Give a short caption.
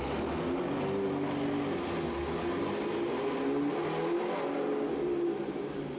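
Supercharged 6.2 L LT4 V8 of a 2015 Corvette C7 Z06, fitted with a custom-grind cam, stainless headers with high-flow cats and a Corsa axle-back exhaust, revving up and dropping back several times.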